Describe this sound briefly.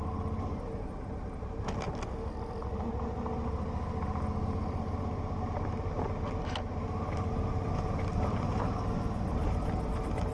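Motorcycle engine running steadily under way, heard from the rider's own bike, with road and wind noise as it travels a rough dirt road. A few faint clicks sound through it.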